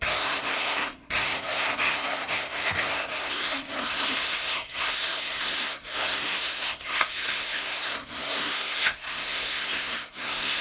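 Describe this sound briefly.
Wood being hand-sanded in quick, even back-and-forth strokes, most likely the limbs of an Osage orange selfbow during fine tillering.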